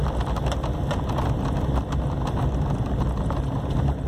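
Car-interior noise while driving on a dirt road: a steady low engine and road rumble, with irregular knocks and rattles as the tyres and suspension run over the rough, unpaved surface.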